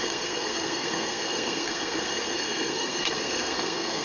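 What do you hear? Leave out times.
Wood being sanded: a few light clicks and knocks.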